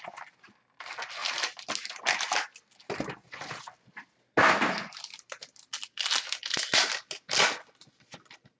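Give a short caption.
A wrapper of a Totally Certified basketball card pack being torn open and crinkled, in irregular rustling spurts.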